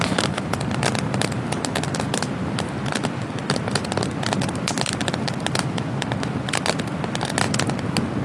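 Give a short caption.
Wood bonfire crackling, with scattered sharp pops from the burning logs over a steady low rush of noise.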